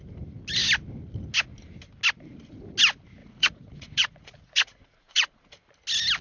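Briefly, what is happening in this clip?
A trainer's repeated kissing sounds ("smooching"), the cue that drives a horse forward and asks it to move up a gait.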